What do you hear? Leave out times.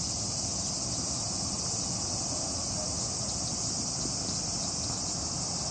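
A chorus of insects buzzing in a steady, continuous high-pitched drone.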